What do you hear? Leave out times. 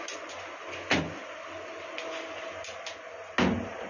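Lead-acid battery plates being handled and stacked, with scattered sharp clacks and knocks over a steady workshop hum.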